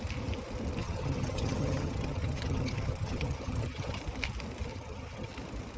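Bicycle riding on a paved road, heard from the handlebars: a low rumble of wind on the microphone and tyre noise, with a few light rattles and clicks from the bike.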